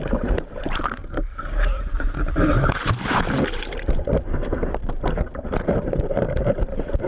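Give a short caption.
Water rushing and gurgling around a pole-mounted camera pushed through the sea, over a steady low rumble, with frequent short knocks.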